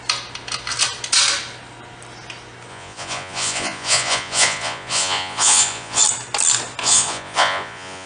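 Ratchet wrench clicking and metal tools clinking and clattering while the pump bracket bolts of an oil-free air compressor are tightened. The clicks are sparse at first, then come in quick runs from about three and a half seconds in.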